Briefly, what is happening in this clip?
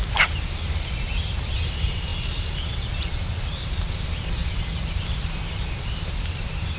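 Birds chirping and calling, faint and scattered throughout, over a steady low rumble.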